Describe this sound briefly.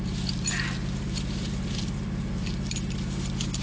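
Heavy chain links jangling and clinking as the chain is handled and wrapped around shrub stems, over the steady hum of an idling engine.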